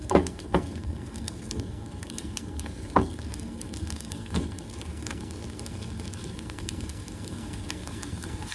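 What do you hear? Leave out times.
Asparagus pieces and minced garlic sizzling in oil in a non-stick frying pan, stirred with a wooden spatula.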